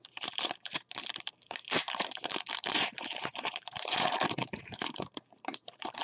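Foil wrapper of a 2018 Panini Certified football card pack being torn open and crinkled by hand: irregular crackling rustles, with one sharp crack about two seconds in.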